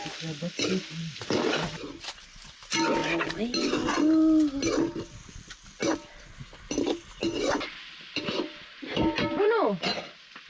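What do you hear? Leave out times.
Buffalo meat frying and sizzling in a pan, stirred with a spoon that scrapes and clicks against the pan now and then.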